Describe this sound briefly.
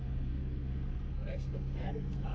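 A steady low engine hum, heard from inside the cabin of a 1967 Plymouth Fury III, running at an even level without change.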